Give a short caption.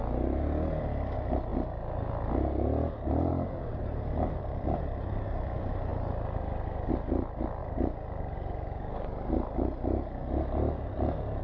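Dual-sport motorcycle engine running steadily while being ridden along a rough sandy dirt trail.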